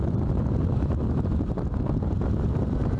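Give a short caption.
Steady rush of wind over the microphone while riding a Honda Gold Wing motorcycle at road speed, with the bike's engine running underneath.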